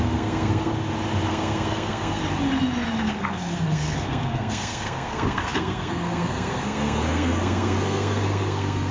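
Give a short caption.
Diesel engine of a Leach rear-loader garbage truck, revved up by hand and held high to drive the hydraulic packer through its cycle.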